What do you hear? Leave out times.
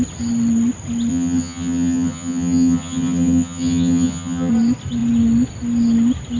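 Quail (puyuh) calling.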